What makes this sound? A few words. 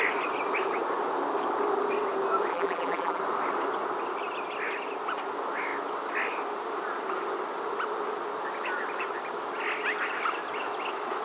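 ambience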